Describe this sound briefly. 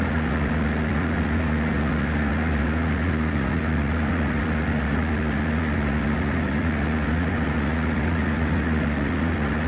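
A Cessna 152's four-cylinder Lycoming O-235 engine and propeller droning steadily in cruise, heard inside the cabin with airflow noise. The pitch and loudness stay even throughout.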